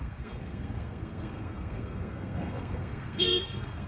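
Street traffic rumbling steadily, with one short, loud vehicle horn beep near the end.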